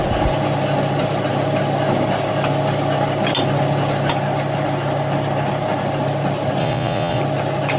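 A steady low background hum, with one faint click about three and a half seconds in.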